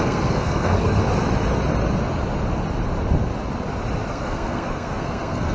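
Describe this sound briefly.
Sea waves breaking and washing up the sand and against the boulders of a rock groyne: a continuous rush that swells and eases. Wind rumbles on the microphone underneath.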